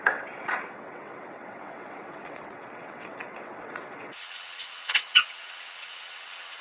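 Small clicks of a plastic Kinder Surprise toy capsule being handled. Then the crinkle and crackle of foil being peeled off a chocolate egg, with a cluster of sharp crackles about five seconds in.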